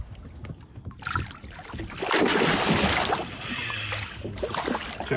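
Water splashing as a big hooked catfish thrashes at the surface. The splashing builds from about half a second in and is loudest for about a second near the middle.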